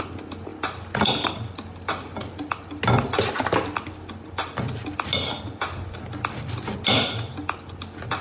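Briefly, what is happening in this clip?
Knife slicing a zucchini into rounds, the blade tapping down on the board with each cut.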